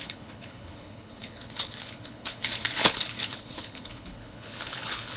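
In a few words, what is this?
card pack wrapper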